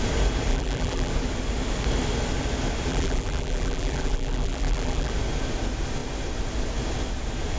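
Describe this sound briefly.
Steady in-flight cockpit noise of a C-17 Globemaster III flying low: a loud, even rumble of its four turbofan engines and the airflow, with a few faint steady tones above it.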